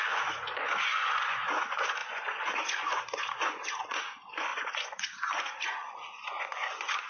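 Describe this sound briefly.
Crunching and chewing of mouthfuls of shaved ice dusted with matcha and milk powder: a dense crackle of ice breaking between the teeth, louder in bursts as fresh bites are taken.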